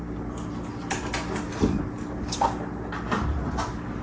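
Hands handling a new knobby WIG Racing motocross tire: irregular soft taps and rubs of the rubber knobs, starting about a second in. A faint steady hum lies underneath.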